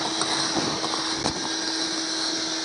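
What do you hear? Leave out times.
Shop vacuum running steadily with a constant hum and high whine as its hose sucks dirt off a boat's bare plywood deck.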